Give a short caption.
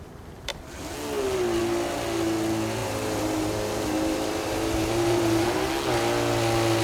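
Motor of a radio-controlled single-stage snow blower prototype running at a steady pitch while its auger throws snow.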